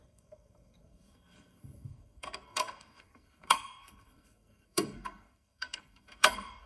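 Combination spanner on a bolt of a gas boiler's fan housing: about half a dozen sharp clicks and knocks of the tool against the metal, starting about one and a half seconds in, the loudest near the end.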